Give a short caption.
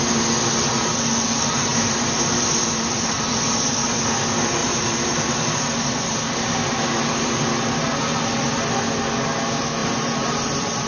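A construction truck's engine and truck-mounted machinery running steadily at constant speed, with a loud, steady hiss over the hum.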